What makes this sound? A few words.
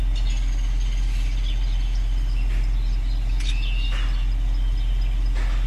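bird calls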